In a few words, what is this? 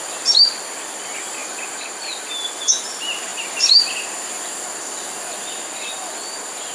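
bird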